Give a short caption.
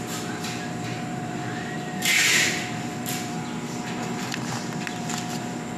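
Two short rushes of hiss.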